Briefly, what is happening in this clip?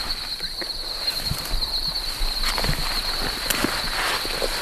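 A steady, high-pitched chorus of crickets, with irregular footsteps swishing through tall dry grass.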